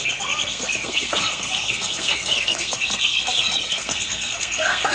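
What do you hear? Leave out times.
A flock of chickens calling: constant high-pitched peeping and chirping, with a few louder, lower clucks and squawks scattered through.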